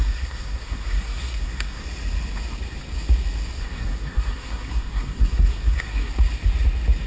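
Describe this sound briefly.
Wind rumbling on the microphone of a camera carried downhill over packed snow, with the hiss of skis or a board sliding on the snow.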